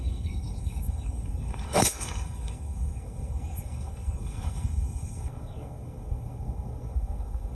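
Golf driver striking a teed-up ball on a tee shot: one sharp crack about one and a half seconds in, over a steady low background rumble.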